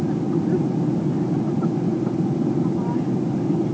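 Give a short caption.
Steady drone inside the cabin of a Boeing 737 airliner on descent: engine and airflow noise at an even level, with faint passenger chatter in the background.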